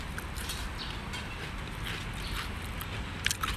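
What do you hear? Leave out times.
Sun-dried rice frying in oil in a wok: scattered sharp crackles and pops over a steady low rumble.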